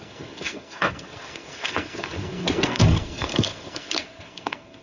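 Steps and knocks as people climb a ladder into a truck-mounted camper box, then the camper door pulled shut with a heavy thud about three seconds in, followed by a few lighter knocks and clicks.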